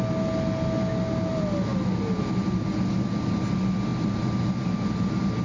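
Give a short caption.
Boeing 777-300ER cabin noise on approach: a steady, loud roar of airflow and engines.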